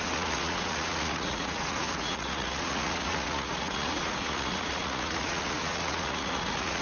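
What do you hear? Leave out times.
Wind rushing over the microphone mixed with the TVS Raider's 125 cc single-cylinder engine held at full throttle at about 110 km/h, a loud steady noise.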